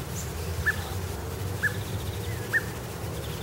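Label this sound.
animal call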